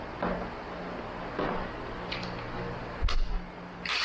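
Plastic clicks and knocks as a battery pack is handled and snapped into a cordless brushless impact wrench, with a heavy clunk about three seconds in. Near the end the wrench is triggered and its motor runs briefly, about half a second, with a whine.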